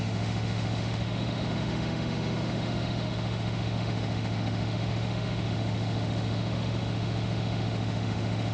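Rock bouncer buggy's engine idling steadily.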